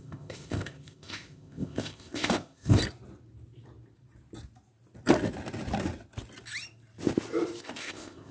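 Knocks, clicks and rattles of a wire-and-wood canary cage being handled right against the phone, with a low hum that stops about three seconds in. A couple of short rising canary chirps come near the end.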